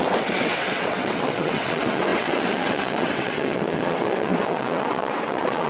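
Airbus A340-500's four Rolls-Royce Trent 500 turbofans running at low ground power: a loud, steady jet rush that cuts in suddenly at the start.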